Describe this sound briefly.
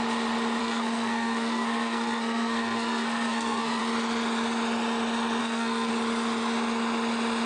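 Truck-mounted borewell drilling rig and its air compressor running at full, steady output: a loud, constant drone with an unchanging whine.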